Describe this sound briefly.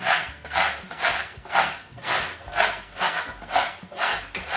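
A carrot being grated by hand on a flat metal grater over a plastic container.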